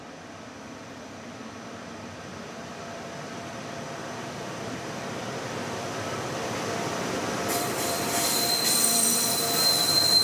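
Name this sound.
freight train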